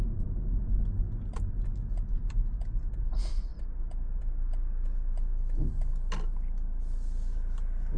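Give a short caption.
Cabin sound of a BMW 220i (G42) driving at low speed: a steady low rumble from its B48 2.0-litre turbocharged four-cylinder and the tyres on the road.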